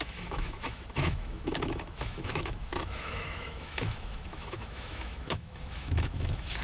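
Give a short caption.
Hard plastic shifter-surround trim of a 2004 Honda Civic creaking and clicking irregularly as it is pried up and flexed by hand against its retaining clips, over a low rumble of handling noise.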